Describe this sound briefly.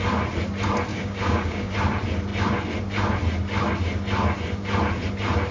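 Hoover WDYN 11746 PG8 washer-dryer drum turning a load of shirts and jumpers on a drying cycle.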